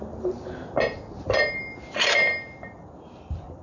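Hard objects clinking together three times, a second or so apart, each with a short ring after it; the third is the loudest and longest. A faint click follows near the end.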